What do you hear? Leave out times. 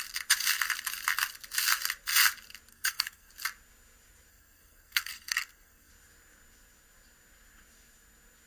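Glass beads clattering in a plastic bead box as a hand sifts through them.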